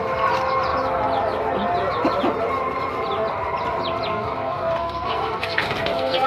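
Chickens clucking in a yard, with many short, high chirps falling in pitch throughout.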